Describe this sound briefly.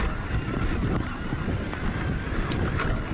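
Riding an electric mountain bike (Cube Stereo Hybrid 140) along a rough dirt trail: continuous rumble of tyres and frame over the ground and wind buffeting the camera microphone, with a faint steady whine from the e-bike's motor coming and going.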